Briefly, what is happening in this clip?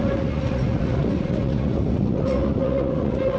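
Electric cog-railway train running on its rack track.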